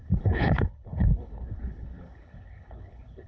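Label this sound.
microphone handling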